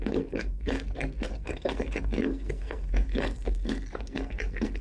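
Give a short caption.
Close-miked crunching and chewing of crispy, cheese-seasoned fried chicken, many quick crackling crunches one after another.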